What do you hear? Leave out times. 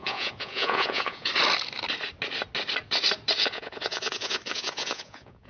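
Hand wire brush scrubbing the pad guides of a rear brake caliper carrier with rapid back-and-forth strokes, cleaning the abutments for new pads. There is one long spell of brushing.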